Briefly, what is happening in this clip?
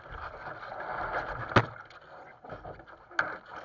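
Water rushing and splashing along a sailing dinghy's hull as it moves under sail, with sharp knocks scattered through.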